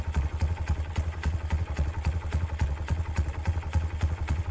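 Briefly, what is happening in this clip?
Kawasaki KZ200 (Binter Merzy) single-cylinder four-stroke engine idling steadily, its exhaust giving an even, quick beat.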